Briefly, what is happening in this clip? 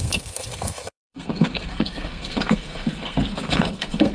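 Irregular clicks, taps and light metallic knocks from hand tools and engine parts being handled as a small two-stroke engine is put back together.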